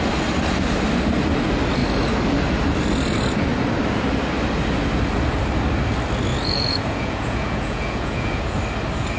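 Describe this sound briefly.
Nagara-3 diesel railcars being towed past at close range, their wheels rumbling steadily over the rails with short high squeals now and then.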